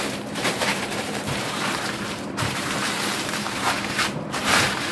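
Clear plastic packaging crinkling as it is handled, in uneven waves with the loudest crinkle near the end.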